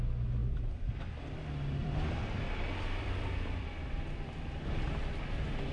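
Suzuki Grand Vitara engine running while the 4x4 drives an off-road track, with a steady rumble and an engine note that drops a little about two seconds in.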